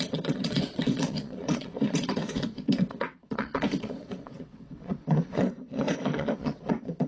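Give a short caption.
Irregular clicking, tapping and rattling of lawnmower handle parts being pushed and fitted together by hand during assembly.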